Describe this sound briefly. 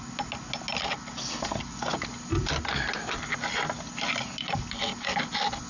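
Irregular metal clicks, taps and scrapes from a screwdriver working at the pins and end block of an Allis-Chalmers 5040 tractor's brake band.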